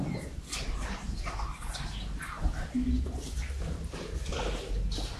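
Children and congregation in a church shuffling and murmuring as a group of children moves about, with scattered brief voices and small noises.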